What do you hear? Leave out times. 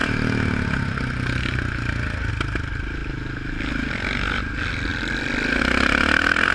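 Big single-cylinder four-stroke supermoto engine heard from on board, repeatedly accelerating and easing off as the bike is ridden around a track.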